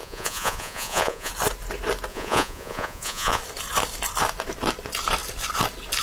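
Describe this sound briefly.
Crushed ice being bitten and chewed close to the mouth, a dense run of sharp, rapid crunches throughout.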